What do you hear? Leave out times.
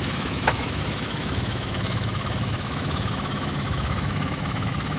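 25 hp outboard motor running steadily, pushing a jon boat along at cruising speed, with a low hum under a rush of water and wind noise.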